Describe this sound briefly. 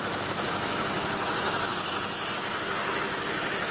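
Diesel locomotives working hard as they shove through deep snow drifts, a steady loud engine drone.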